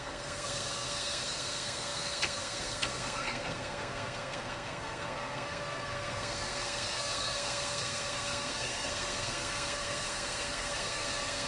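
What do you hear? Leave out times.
Metal-turning lathe and workshop machinery running.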